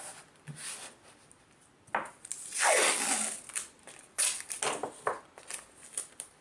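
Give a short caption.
Adhesive tape: soft rubbing as it is pressed onto paper.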